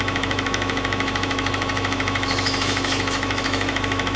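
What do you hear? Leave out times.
Film projector running: a steady mechanical hum and clatter.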